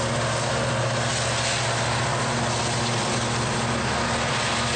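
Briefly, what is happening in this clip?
Departing Coaster commuter train.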